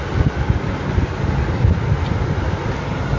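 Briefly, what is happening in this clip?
Wind buffeting a phone's microphone: a low, uneven rumble that swells and drops in gusts.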